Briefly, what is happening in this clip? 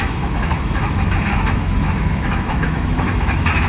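A 120-litre mini concrete mixer running empty: a steady motor hum with a continuous rattling clatter from the turning drum and its gearing.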